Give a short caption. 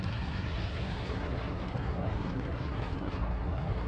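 Steady wind noise buffeting the microphone of a touring motorcycle at road speed, over the low, even rumble of its engine.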